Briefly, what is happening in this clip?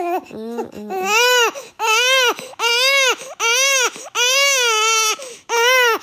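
Baby crying.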